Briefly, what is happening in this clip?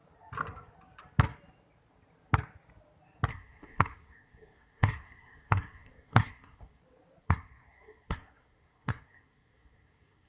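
Basketball bouncing on a concrete court as it is dribbled.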